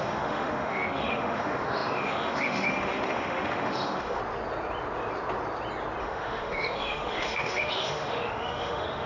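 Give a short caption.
Wild birds chirping and calling in short, scattered notes over a steady background hum of outdoor noise.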